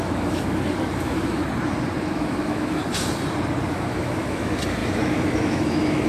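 Steady low rumble of a running engine, with a faint steady hum and a few light clicks.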